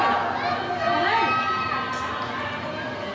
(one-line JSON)
{"title": "Iris St, Kiryat Ono, Israel - Jewish Leil Seder durnig quarantine April 2020", "date": "2020-04-08 20:30:00", "description": "Jewish Leil Seder durnig quarantine April 2020", "latitude": "32.05", "longitude": "34.86", "altitude": "68", "timezone": "Asia/Jerusalem"}